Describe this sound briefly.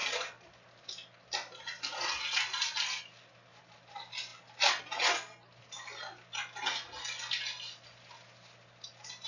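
Trading cards and foil card packs being handled on a table: irregular rustling and crinkling.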